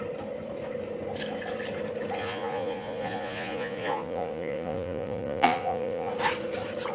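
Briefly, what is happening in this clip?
Water poured in a stream into a terracotta pot of dried chickpeas, filling it to soak them, over a steady hum. A few knocks sound as the clay pot is handled.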